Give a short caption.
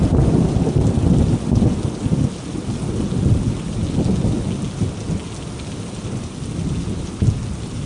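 Thunderstorm: rolling thunder with long low rumbles over steady rain.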